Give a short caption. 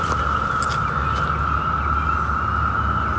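Chorus of periodical (17-year) cicadas: a steady, unbroken drone.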